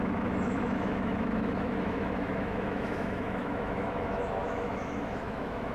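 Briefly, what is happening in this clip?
Leonardo AW139 helicopter running on the ground.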